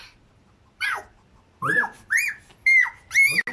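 A series of six short, high-pitched squealing calls, each rising and then falling in pitch, growing louder toward the end.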